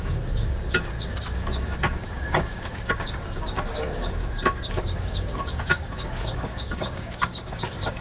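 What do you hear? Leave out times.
Needle-nose pliers gripping and bending a small metal model-car door panel held in a bench vise, giving scattered small metallic clicks and ticks.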